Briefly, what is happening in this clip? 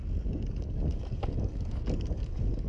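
Yeti SB6 mountain bike riding down a dirt trail: tyres rumbling over the dirt and wind buffeting the camera microphone, with sharp clicks and rattles from the bike over bumps.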